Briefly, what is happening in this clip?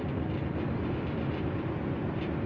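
Tugboat's diesel engine running steadily under way, a constant low drone.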